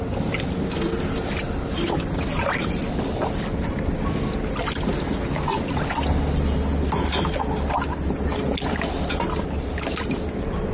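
Holstein cows drinking at a concrete water trough: soft slurping and sloshing of water, with many brief sharp little sounds scattered through.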